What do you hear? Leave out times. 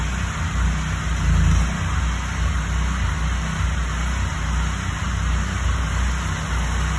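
Small engine of a house-washing pump rig running steadily.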